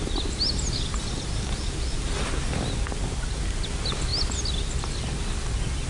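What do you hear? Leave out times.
Small birds chirping in short, high, quick calls that come in scattered clusters, over a steady low rumble of wind.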